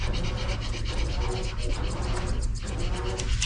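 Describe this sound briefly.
Pomeranian panting in a steady rhythm, mixed with the short snips of straight steel grooming shears cutting its coat, over a steady low hum.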